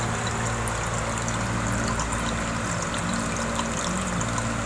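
Water pouring from an outlet pipe and trickling down through the media trays of an aquarium tray filter, with many small drips, over a steady low hum.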